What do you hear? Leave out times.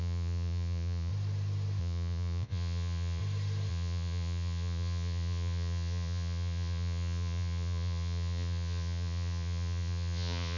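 A steady low hum runs underneath and is the loudest thing.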